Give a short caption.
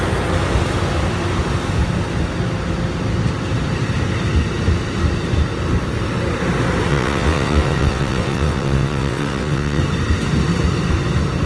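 Amtrak Pacific Surfliner passenger train's bilevel cars rolling past on the rails.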